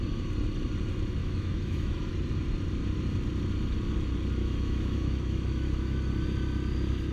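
ATV engine running at a steady pace while the quad rides along a rough, muddy dirt trail.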